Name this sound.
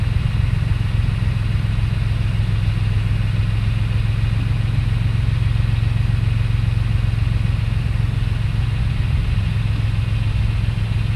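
tractor engine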